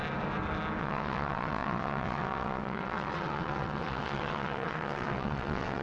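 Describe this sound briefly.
Race car engines heard at a distance around the circuit: several overlapping engine notes in a steady drone, each rising and falling in pitch as the cars accelerate and brake.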